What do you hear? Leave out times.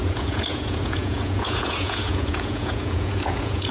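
Close-miked biting and chewing of crispy breaded fried food, with many short crunches and crackles scattered throughout, over a steady low hum.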